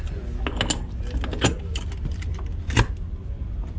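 Clicks and knocks of a cap being fitted and turned onto a yacht's deck diesel-fill connection, a handful of separate sharp strikes with the loudest about two and a half seconds in, over a steady low rumble.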